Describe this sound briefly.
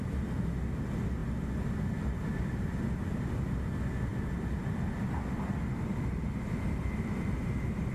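Running noise inside an E2 series Shinkansen car at speed: a loud, steady low rumble from the wheels on the rails and the running gear.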